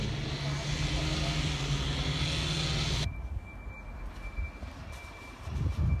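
A steady mechanical drone with a hiss, cut off abruptly about three seconds in. The rest is quieter, with wind buffeting the microphone near the end.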